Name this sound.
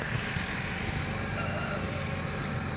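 ambient noise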